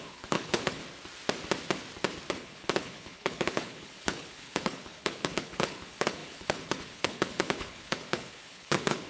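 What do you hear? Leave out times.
Fireworks display.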